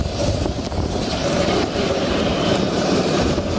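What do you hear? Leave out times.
Articulated electric tram passing close by.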